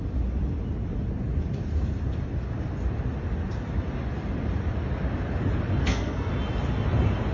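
Steady low rumble in the aftermath of a huge explosion, with a short sharp crack about five and a half seconds in.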